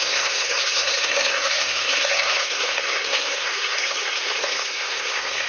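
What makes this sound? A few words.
water pump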